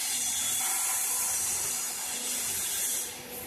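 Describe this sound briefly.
Airlay carding machine running: a steady mechanical hum under a loud high hiss.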